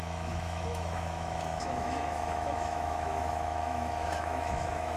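Merkava tank engine running steadily at idle: a low, constant drone with a steady whine above it.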